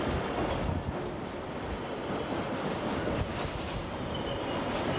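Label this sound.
freight train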